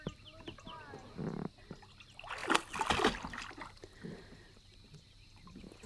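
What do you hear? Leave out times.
A hooked bass splashing and thrashing at the water's surface beside a kayak as it is reeled in, in a few short bursts.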